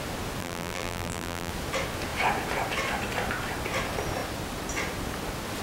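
A clock ticking faintly, once a second, with soft rustling of a hand stroking a rabbit's fur.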